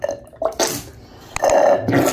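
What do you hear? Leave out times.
A person sucking standing water out of a tub filler's valve body through a drinking straw.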